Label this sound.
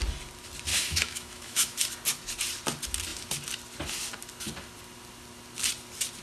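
paper handling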